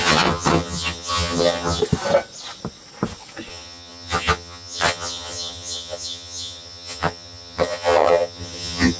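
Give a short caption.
Pigs grunting in short, irregular bursts.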